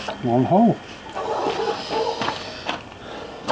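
A short wordless vocal sound about half a second in, faint handling noise, then just before the end a sudden loud clatter as the sheet-metal panel cut from the van's side is handled and set down.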